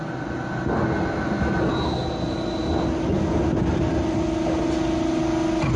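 Double-layer roll forming machine running, feeding a corrugated steel roofing sheet through its lower deck of forming rollers: a steady motor hum with a few light knocks.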